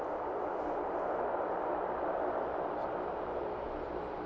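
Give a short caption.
C-130H Hercules's Allison T56 turboprop engines running on the runway, a steady drone, with the number 2 engine shut down.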